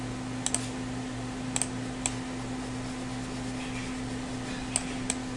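A handful of short, sharp clicks at a computer, spaced irregularly over a few seconds, over a steady low electrical hum.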